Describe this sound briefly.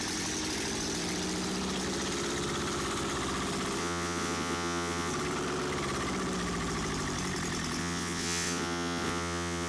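Rebuilt air-cooled VW Beetle flat-four engine (a 1300 AB block fitted with 1600 cylinders and pistons and a sharp cam) running out of the car.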